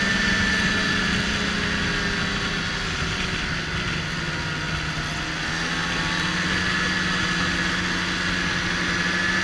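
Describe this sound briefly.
Snowmobile engine running while riding.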